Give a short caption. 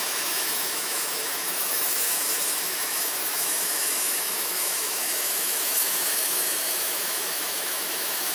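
Multiplaz 3500 water-vapour plasma torch burning with a steady, even hiss as its arc remelts a weld bead without filler rod (fusion welding) to reform and smooth it.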